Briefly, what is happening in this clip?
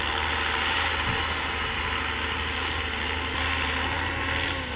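John Deere tractor's diesel engine running steadily under load as it pulls a disc harrow through tilled soil.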